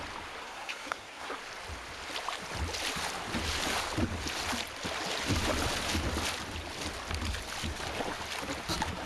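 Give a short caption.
Whitewater rapids rushing and splashing against a kayak's hull, with wind buffeting the microphone.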